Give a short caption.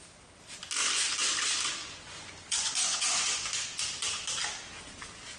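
Interior cleaner sprayed from a trigger spray bottle in several quick bursts onto a leather armrest.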